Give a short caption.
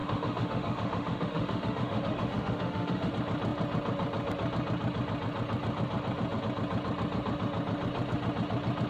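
Small outrigger fishing boat's engine running steadily with a fast, even chugging.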